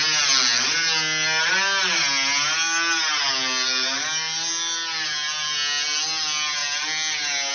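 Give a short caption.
Air-powered grinder with a small abrasive disc whining on sheet metal, its pitch wavering up and down as it bears on and eases off the metal.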